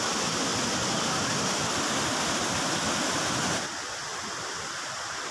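Water rushing over the rocks of a waterfall cascade, a steady, even roar of white water. About three and a half seconds in it drops abruptly to a quieter rush.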